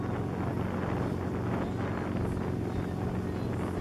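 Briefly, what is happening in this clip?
Towing wake boat's engine running steadily at speed, with wind noise on the microphone and the rush of the churning wake.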